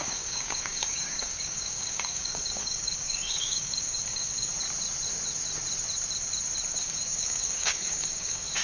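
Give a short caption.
Tropical forest insect chorus: a steady high pulsing trill under a continuous higher-pitched hiss of insects, with a few short rising chirps and occasional faint clicks.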